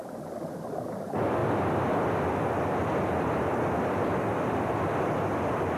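Water gushing at full force from a dam's outlet in a jet of spray: a steady loud rush. It swells in gently, then jumps up sharply about one and a half seconds in.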